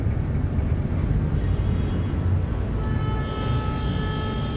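Steady low rumble of city traffic. About three seconds in, a vehicle horn starts a long, held honk.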